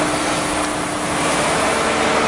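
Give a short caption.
Deckel Maho DMC 104 V linear vertical machining center running, a steady hiss over a few steady hum tones.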